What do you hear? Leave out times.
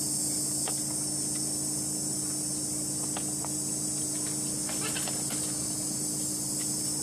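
Steady high-pitched insect chorus over a low hum.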